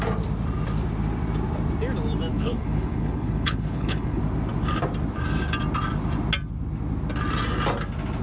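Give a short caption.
A truck engine idling steadily, with a few scattered metallic knocks and clanks.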